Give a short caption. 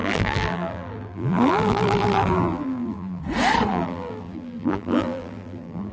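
Naturally aspirated V12 supercar engine revved repeatedly at a standstill.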